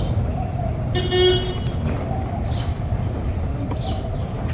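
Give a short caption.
Street ambience: a steady low rumble of distant traffic with small birds chirping repeatedly.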